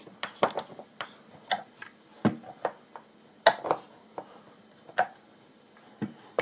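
Irregular sharp clicks and wooden knocks as a screw is driven by hand screwdriver into a wooden pedal frame, then the wooden pedal board is pressed down on its pivot, which moves with a little friction.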